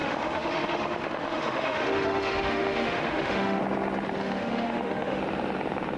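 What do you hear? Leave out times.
Helicopter running close by: a dense rotor chop and engine noise at a steady level.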